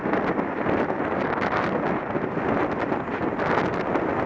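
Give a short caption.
Steady wind rush on a helmet camera's microphone while riding a road bike at speed, with a few light clicks and knocks.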